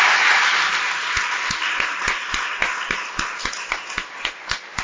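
Audience applause dying away, then one person clapping steadily close to the microphone, about three sharp claps a second.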